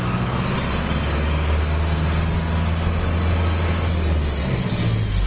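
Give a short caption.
A car's engine and road noise heard from inside the moving vehicle, a steady hum with hiss.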